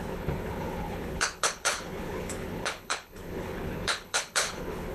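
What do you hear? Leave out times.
Small metal engine parts and hand tools clinking and knocking against each other and the workbench as a Mantis tiller engine is put back together. There are about a dozen sharp metallic clicks at irregular intervals, several in quick pairs.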